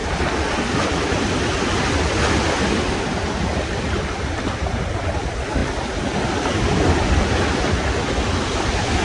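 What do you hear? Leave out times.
Gentle sea waves breaking and washing up on a beach, rising and falling in surges.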